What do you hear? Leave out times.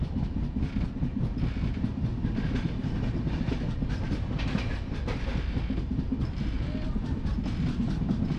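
Passenger express train running, heard from on board: a steady low rumble with the wheels clattering over the rail joints.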